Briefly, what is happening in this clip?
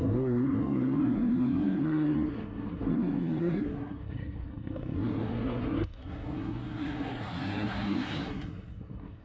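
Husqvarna FC450 four-stroke single-cylinder motocross engine being ridden hard, revs rising and falling as the throttle is worked over rough ground.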